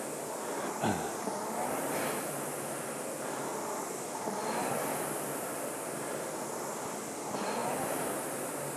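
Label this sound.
rowing machine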